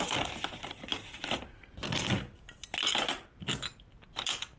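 Hard plastic toy doctor's-kit pieces clicking and clattering as they are handled: a string of sharp knocks, the loudest about two and four seconds in.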